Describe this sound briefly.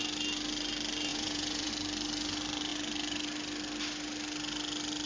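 A 5.5 kW electric motor running with a steady hum while abrasive cloth is held against its spinning shaft.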